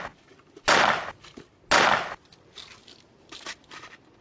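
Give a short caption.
Gunshots.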